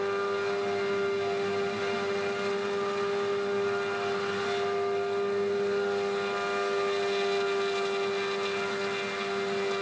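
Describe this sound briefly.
Martin Jetpack's two-stroke V4 engine driving its twin ducted fans, running loud and steady at one pitch as it holds the machine in a low hover.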